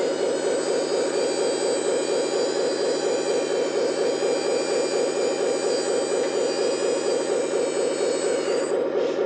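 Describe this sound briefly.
RC truck's speaker sound module playing a diesel engine running with an even throb. Over it comes the high whine of the truck's small hydraulic pump and motor as the tipper bed lowers.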